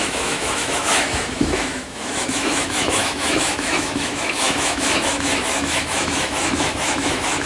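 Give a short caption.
A board eraser rubbed back and forth across a classroom board, wiping off written working in continuous scrubbing strokes.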